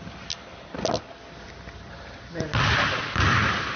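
Basketball bounced on a hardwood gym floor: a few sharp bounces, the loudest in the second half, each followed by an echo in the large hall.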